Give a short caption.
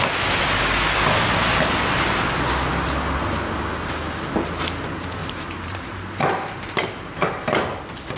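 Irregular metallic knocks and clicks as a CV drive shaft is handled and fitted into place.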